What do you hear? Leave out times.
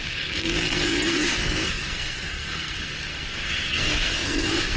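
2019 KTM 350 EXC-F's single-cylinder four-stroke engine being ridden hard, its pitch climbing and falling again and again as the throttle is worked.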